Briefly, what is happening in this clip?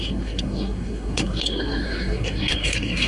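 Small green plastic trowel scraping and digging into clumpy garden soil: short scratchy scrapes.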